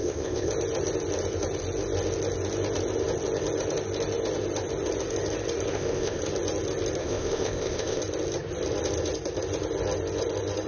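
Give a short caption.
Stick-welding arc from a Red Go 120 transformer arc welder burning a 3.2 mm electrode at a little over 100 A, a steady crackling sizzle.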